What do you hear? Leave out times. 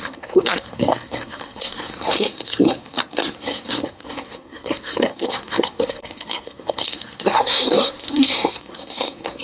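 Close-up chewing and biting as a chicken leg piece in masala gravy is eaten off the bone.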